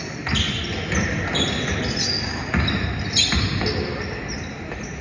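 Basketball being dribbled on a hardwood gym floor, with short high sneaker squeaks from players running on the court.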